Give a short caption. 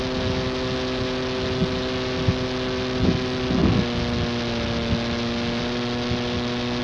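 Brushless outrunner motor and 13x4 propeller of a foam RC aerobatic plane, running with a steady hum.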